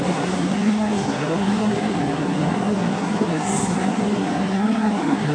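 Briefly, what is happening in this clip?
Jewelry laser welding machine running with a steady, even hum. A few short sharp clicks come through it.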